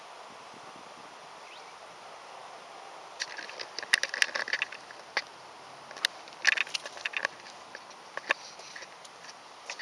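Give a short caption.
Steady outdoor hum of distant street traffic and air.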